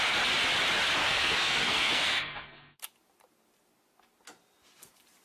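A loud, steady hissing rush that lasts about two and a half seconds and then fades away, followed by a few faint clicks.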